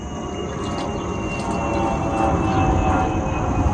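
Low engine rumble with a faint hum on top, slowly growing louder.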